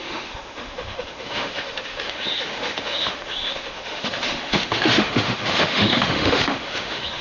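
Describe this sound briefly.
Cardboard boxes rustling, scraping and crumpling in irregular bursts as a Belgian Malinois puppy burrows and noses through a pit of boxes, searching for hidden pieces.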